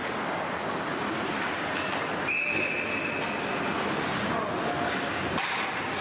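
A referee's whistle blown once, a single steady blast of about a second and a half, over a constant noisy hiss of rink ambience; a sharp knock near the end.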